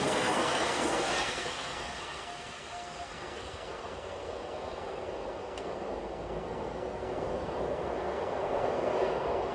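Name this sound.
electric train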